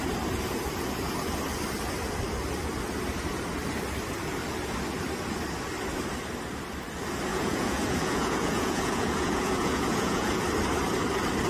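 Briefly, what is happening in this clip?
Typhoon-driven surf crashing and rushing over a seawall, with strong wind gusting on the microphone.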